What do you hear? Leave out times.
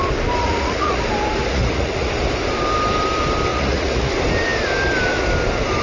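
Wind rumbling on the microphone over a steady outdoor background noise, with a faint thin wavering tone coming and going.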